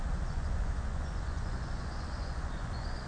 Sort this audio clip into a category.
Soundscapes > Nature